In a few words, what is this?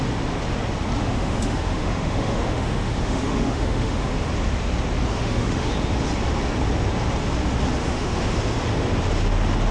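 road traffic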